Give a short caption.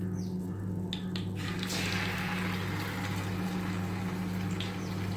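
Marinated river fish pieces frying in hot oil in a pan, a dense sizzle.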